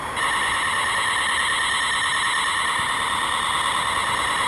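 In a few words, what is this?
whistle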